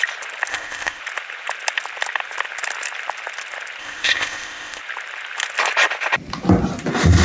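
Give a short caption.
A plastic twisty-puzzle cube being turned by hand, its layers clicking and clacking in irregular runs.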